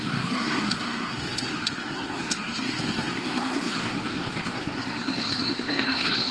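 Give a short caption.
Busy outdoor street ambience of people's voices and chatter with a vehicle engine behind them, heard as a video played back on a phone.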